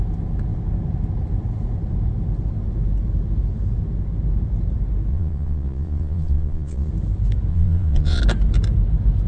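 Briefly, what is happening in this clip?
Car driving on a wet road, heard from inside the cabin: a steady low rumble of engine and tyres.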